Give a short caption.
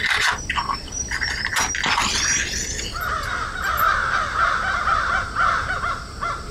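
Crows cawing in repeated rough calls, with small birds chirping high above them. Several sharp clicks and knocks as an oil hurricane lantern is handled and lit.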